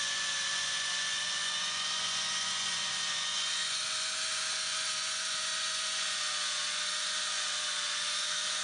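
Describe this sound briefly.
An angle grinder fitted with a sanding pad runs with a steady whine while sanding a wooden handle.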